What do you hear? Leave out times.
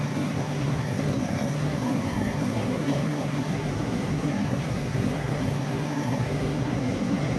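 Metal lathe running steadily while a twist drill in the tailstock bores into the spinning steel workpiece: an even machine hum under a constant hiss.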